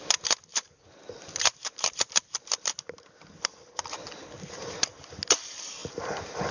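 Airsoft rifle that has jammed, clicking and clacking as it is worked: a string of sharp mechanical clicks, closely spaced between about one and three seconds in, then a few scattered ones.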